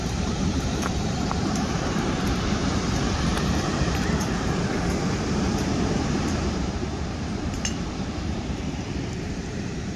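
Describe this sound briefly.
Steady rushing of river water spilling over a low-head dam, with a low, fluttering rumble of wind on the microphone.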